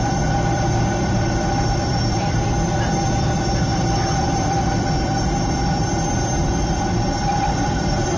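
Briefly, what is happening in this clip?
Fokker 70's rear-mounted Rolls-Royce Tay turbofans heard from inside the cabin while the airliner taxis: a loud, steady drone with a low hum and several high-pitched whines held at an even pitch.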